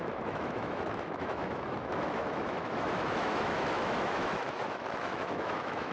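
Heavy wind buffeting the microphone aboard a moving tour boat: a loud, steady rush with no pitch in it.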